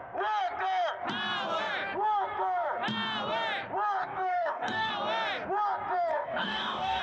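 Protesters shouting a rhythmic call-and-response chant, a lead voice through a megaphone answered by the crowd in short, repeated shouted phrases.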